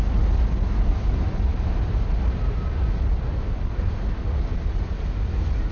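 Freight cars of a slow mixed freight train rolling past along the track, a steady low rumble of wheels on rails.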